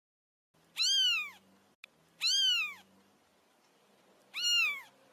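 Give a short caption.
A cat meowing.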